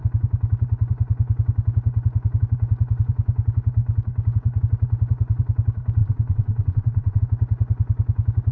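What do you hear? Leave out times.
A farm vehicle's engine idling steadily close by, with an even, fast firing beat and a strong low hum.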